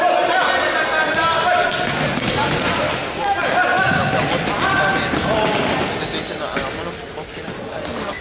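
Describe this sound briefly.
Indoor futsal play on a hardwood gym court: players shouting and calling to one another, the ball being kicked and bouncing off the floor, all echoing in the hall. Short high sneaker squeaks come through now and then.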